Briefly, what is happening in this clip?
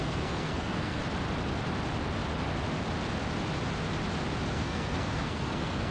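Loud, steady rush of wind over the microphone of an open-cockpit AutoGyro MTOfree gyroplane in flight, with the drone of its engine faintly underneath.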